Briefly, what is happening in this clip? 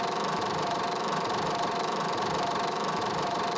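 A steady machine-like drone: an even hiss with two held tones and a slow, even low pulse, unchanging throughout.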